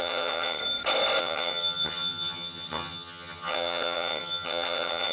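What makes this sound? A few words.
telephone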